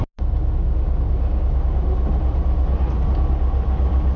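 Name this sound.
garbage truck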